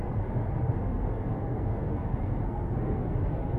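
Steady low rumble of road and engine noise heard inside a car cruising at highway speed, picked up by a dashcam's microphone.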